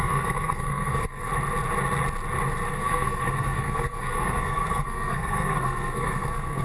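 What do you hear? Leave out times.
Wind rushing over a handlebar-mounted camera on a moving bicycle: a steady, loud noise with constant hum-like tones through it, dipping briefly a couple of times.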